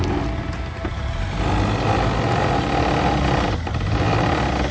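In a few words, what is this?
SUV engine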